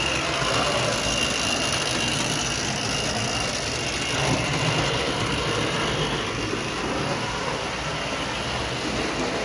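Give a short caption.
Tinplate O-gauge toy train running on metal three-rail track, its wheels rattling over the rails with a steady high-pitched motor whine.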